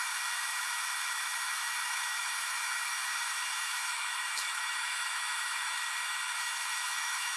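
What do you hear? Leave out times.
Small high-speed power-tool motor running steadily, with a high whine over an airy hiss.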